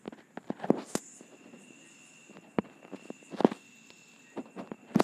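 About a dozen irregular sharp clicks and knocks, loudest a little over half a second in, around three and a half seconds in and near the end, over a faint steady high-pitched tone.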